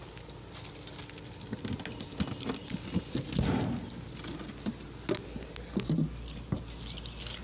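A ring of keys on a carabiner jangling, then a string of sharp clicks and knocks, the loudest a little past three seconds in, as a truck camper's outside storage compartment is unlocked and its door opened.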